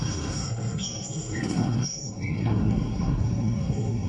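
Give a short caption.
Sumitomo SH210 hydraulic excavator's diesel engine running steadily with the boom raised, holding up a steel canopy frame.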